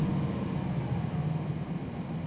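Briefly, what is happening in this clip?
Cummins ISL9 diesel engine of a NABI 416.15 transit bus, heard from on board, running steadily with a low hum.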